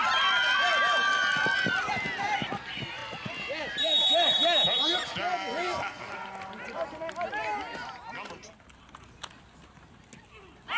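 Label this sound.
whistle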